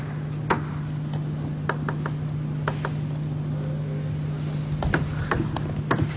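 Sharp clicks of a table tennis ball struck by bats and bouncing on the table during a rally, scattered at first and coming quicker and closer together near the end. A steady low electrical hum runs underneath.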